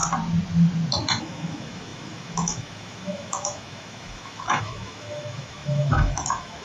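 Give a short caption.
Computer mouse clicking: faint, scattered single clicks and some quick double clicks.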